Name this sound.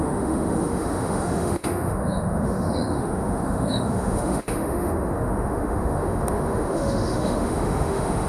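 jet engine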